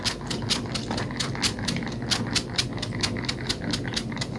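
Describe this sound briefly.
Fingertips quickly patting rose water into wet facial skin.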